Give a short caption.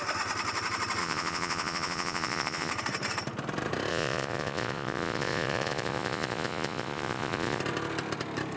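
Small engine of a light three-wheeled utility truck starting up abruptly and running as it pulls away, its pitch rising and falling several times with the throttle.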